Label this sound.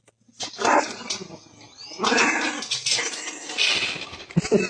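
dog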